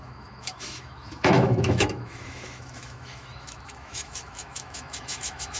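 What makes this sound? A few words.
sandpaper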